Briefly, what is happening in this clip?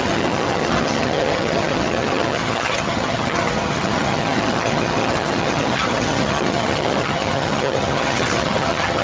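Steady machinery din of a recycling sorting plant, with conveyors running and scattered sharp clicks and clatter from the items they carry.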